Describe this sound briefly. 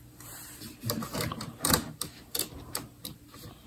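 Plastic Lego pieces clicking as they are handled and pressed together: an irregular scatter of small clicks.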